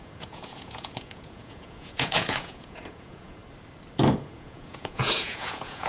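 Packaging rustled and torn open by hand, in short spells about two and five seconds in, with a single sharp thump about four seconds in.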